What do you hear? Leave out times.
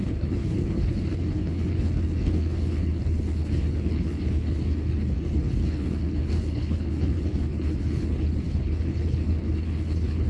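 Airbus A320neo cabin noise on descent: a steady low rumble of airflow and its Pratt & Whitney geared turbofan engines, with faint engine tones drifting slightly in pitch.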